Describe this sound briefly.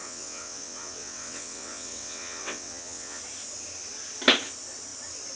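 Steady, high-pitched chorus of insects with a gently pulsing trill, punctuated by a few light knocks and clicks.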